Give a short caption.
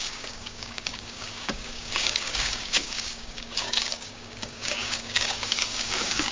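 Light rustling and crackling of cattail stalks and leaves being handled, with scattered small clicks and snaps.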